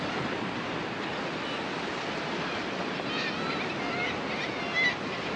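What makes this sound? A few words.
sea waves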